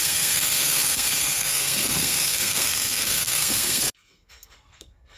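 Pieces of chicken breast sizzling steadily in a frying pan as they are turned with chopsticks; the sizzle cuts off abruptly nearly four seconds in.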